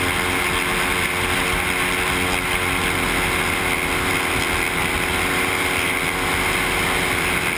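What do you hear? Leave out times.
Motorcycle engine running at a steady cruising speed, heard from a handlebar-mounted camera, with heavy steady wind rush over the microphone.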